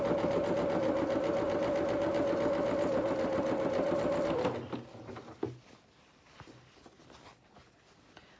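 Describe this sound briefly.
Domestic electric sewing machine running steadily at speed, sewing a zigzag stitch along a fabric edge, with an even hum over a rapid stitching rhythm.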